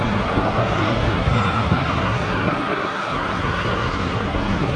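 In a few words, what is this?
jet engine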